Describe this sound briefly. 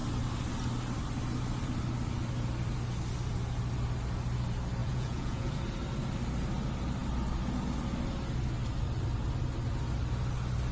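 Steady low engine and road rumble heard inside a coach's passenger cabin.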